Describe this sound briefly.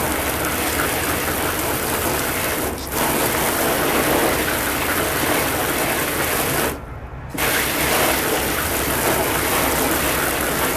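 Garden hose spray nozzle spraying water onto a pile of freshly dug potatoes in a plastic tub. A couple of short squirts come first.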